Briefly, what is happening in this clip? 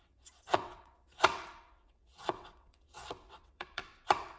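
Chef's knife chopping strawberries on a wooden cutting board: irregular knocks of the blade through the fruit onto the wood.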